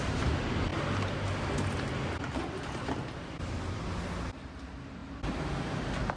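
Car and road traffic noise, a dense rushing sound that changes level abruptly a few times.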